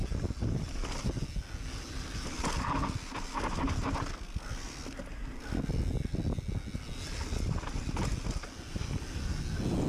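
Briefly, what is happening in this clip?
Mountain bike descending a dirt trail at speed: a steady rush of wind on the microphone and tyres rolling over dirt, with frequent knocks and rattles from the bike over bumps.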